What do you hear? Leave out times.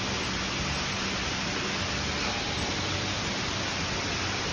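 Water falling steadily from a small artificial rock waterfall into a shallow pool.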